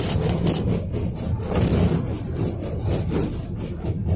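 KTM-5 (71-605A) tram running along the track, heard from inside the car: a steady low rumble of wheels and running gear with rapid rattling and scraping clicks.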